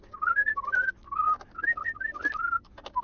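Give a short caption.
A man whistling an idle, wandering tune in short phrases while he works. Light clicks of a screwdriver on screws and on the plastic case come through now and then.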